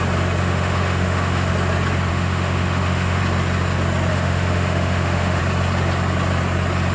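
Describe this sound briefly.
Loader tractor's engine idling steadily, powering the hydraulics that lift a semi truck's radiator out on straps.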